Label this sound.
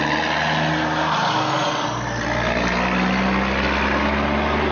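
vehicle engine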